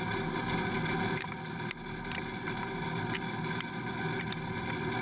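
Lathe turning the outside of a metal cylinder to size, with a steady machine whine and the scrape of the tool cutting. Scattered sharp ticks come through during the cut.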